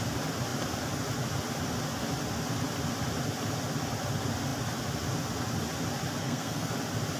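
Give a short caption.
Whitewater of a small stream waterfall rushing over rock ledges, a loud, steady rush of water.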